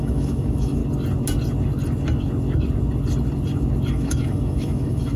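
Silicone-coated whisk stirring condensed milk in a stainless steel saucepan: faint soft scraping with a few light, scattered ticks against the pan, over a low steady hum.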